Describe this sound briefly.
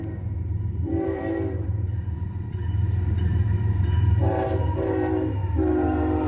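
CSX freight locomotive's multi-chime air horn sounding the grade-crossing pattern.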